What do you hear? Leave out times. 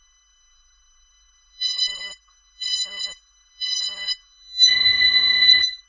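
Arduino-controlled capacitive-discharge spot welder's buzzer beeping a countdown.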